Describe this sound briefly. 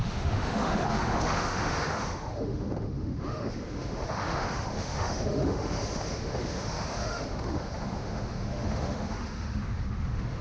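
Loud, gusty wind rushing over the camera's microphone as a tandem paraglider flies through the air, with brief voice sounds now and then.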